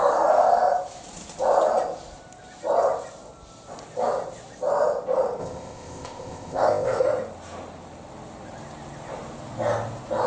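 Small captive wild ducks (két) quacking: about nine loud, short, harsh calls in irregular bursts, the first the longest, with a pause of a couple of seconds before the last two.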